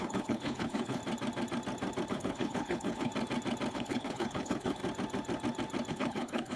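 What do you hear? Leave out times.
Brother embroidery machine stitching a design, with a fast even needle rhythm over a steady motor hum whose pitch dips briefly a few times.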